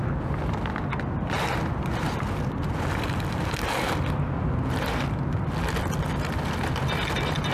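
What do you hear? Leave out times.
1/10 scale RC rock crawler with a Fusion Pro brushless motor crawling through ivy and dry leaves: leaves crackle and rustle under the tyres.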